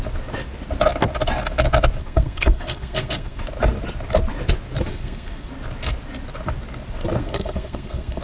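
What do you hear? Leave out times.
Irregular clicks, knocks and small rattles of hands and tools working on a 1974 Plymouth Valiant's steering wheel hub and steering column.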